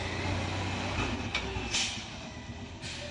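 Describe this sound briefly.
Natural-gas-fuelled garbage truck pulling away and driving off down the street, its engine rumble fading as it goes.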